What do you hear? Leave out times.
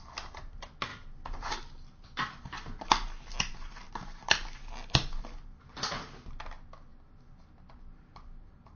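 Wrapping and packaging of a Leaf In The Game Used hockey card box crinkling and tearing as it is opened, with irregular sharp clicks and taps of cards and plastic card holders being handled.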